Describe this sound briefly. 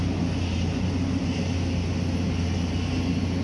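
Hyundai 220 excavator's diesel engine running steadily as it works.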